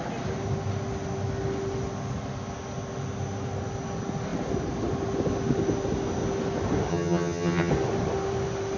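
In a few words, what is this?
rug beating machine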